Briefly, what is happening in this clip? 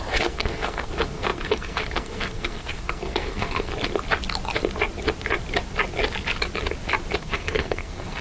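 Close-up chewing of sukiyaki beef and rice: a steady run of soft, wet mouth clicks.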